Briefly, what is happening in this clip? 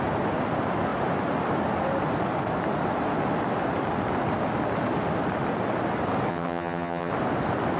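A river in flood rushing past: a steady, unbroken rushing noise of fast muddy water.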